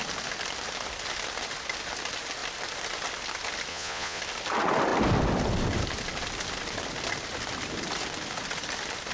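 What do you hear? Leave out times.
Breaking waves: a steady hiss of churning, foaming water.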